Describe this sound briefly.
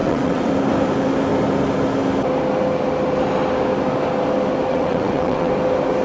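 Heavy-duty lathe running as it turns a large steel pipe: a steady machine hum with a couple of held tones.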